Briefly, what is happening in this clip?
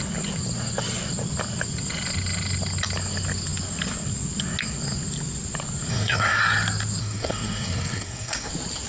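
Insects chirring with a steady high-pitched drone, over scattered light clicks and taps.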